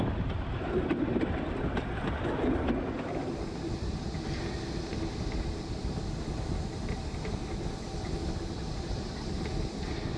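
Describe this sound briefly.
Narrow-gauge steam locomotive running along the line, heard close up from on the engine: a steady rumble and clatter of wheels on the rails with the engine's running noise.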